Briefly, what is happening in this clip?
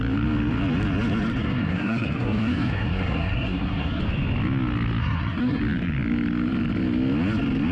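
Several motocross bikes running on the track, their engines overlapping and revving up and down over and over as the riders work the throttle.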